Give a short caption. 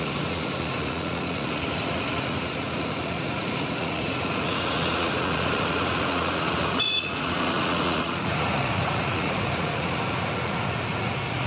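Truck engine and road noise heard from inside the cab while driving.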